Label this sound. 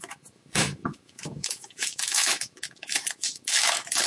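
foil wrapper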